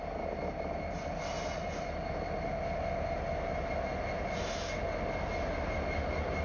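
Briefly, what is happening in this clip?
Freight train led by two diesel-electric locomotives, an EMD SD70M-2 and an EMD SD75I, approaching slowly and drawing alongside.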